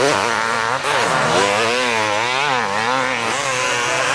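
Motocross motorcycle engine revving, its pitch rising and falling several times as the rider works the throttle through the sand.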